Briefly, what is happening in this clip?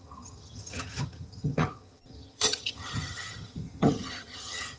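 Chef's knife slicing through cooked meat and knocking against a wooden cutting board in several separate strokes.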